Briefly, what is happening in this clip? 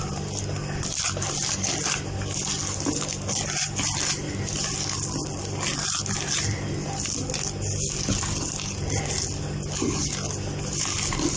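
Silicone spatula stirring a thick, crumbly batter of egg, oil, shredded coconut, walnuts and breadcrumbs in a glass bowl: faint, irregular scraping strokes.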